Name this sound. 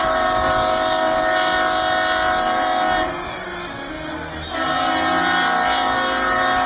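train horn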